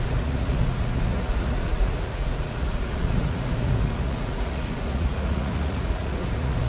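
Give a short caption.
Passenger ferry underway, its engine running with a steady low hum that wavers in and out, over a constant rush of wind and water.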